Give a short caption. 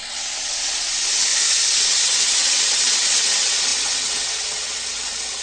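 Boiling water poured into a hot kadai of fried rice, lentils and spices, sizzling loudly as it hits the pan.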